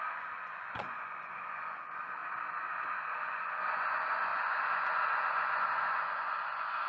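Märklin H0 model of a DB class 218 diesel locomotive running on C-track toward the microphone and past it. It makes a steady, noisy running sound that gets louder as it draws near, about three and a half seconds in, with one sharp click a little over half a second in.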